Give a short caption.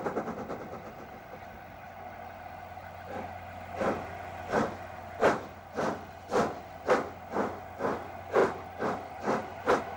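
LNER A4 Pacific No. 60009 Union of South Africa, a three-cylinder streamlined steam locomotive, starting away with a train. It opens with a loud rush of steam.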